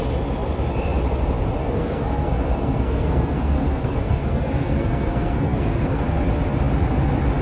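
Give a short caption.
Cologne Stadtbahn railcar running, heard from inside the passenger cabin: a steady loud rumble of wheels and running gear.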